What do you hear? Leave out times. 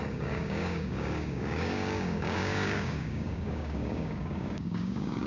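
Off-road vehicle engines, ATV and side-by-side, running hard in deep mud with a steady low drone.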